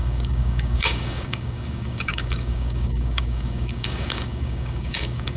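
Bottom plastic housing piece of a Samsung Galaxy Note 8 being pressed onto the phone's frame by hand, clipping into place with a handful of sharp clicks spread over several seconds; the loudest is about a second in.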